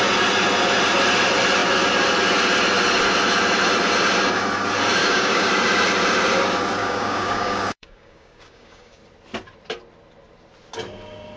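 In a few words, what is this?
band saw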